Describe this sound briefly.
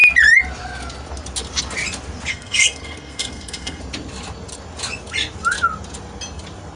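Caged kasu-kasu songbird calling in a lively bout.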